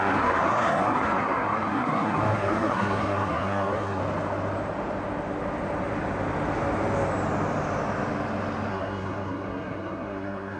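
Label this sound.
bus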